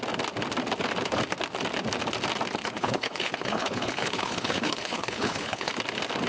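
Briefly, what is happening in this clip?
Hail and heavy rain pelting a moving vehicle, a dense crackle of many small impacts.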